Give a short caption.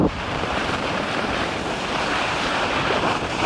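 Wind buffeting the microphone of a camera moving down a ski slope.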